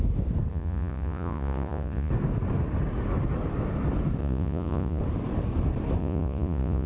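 Wind buffeting the microphone of a camera riding on a fast-moving bicycle: a loud, steady, fluttering rush, heaviest in the low end.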